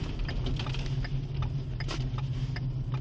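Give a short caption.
Cabin sound of a Ford police cruiser on the move.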